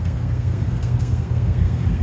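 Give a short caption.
A steady low machine hum.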